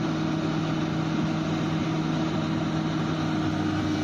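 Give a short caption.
Komatsu PC350 LC excavator's diesel engine running steadily at a constant pitch as the machine tracks down off a low-bed trailer.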